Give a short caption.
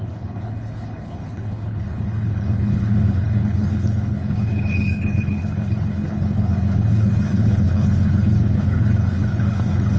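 Diesel-electric freight locomotive approaching at low speed.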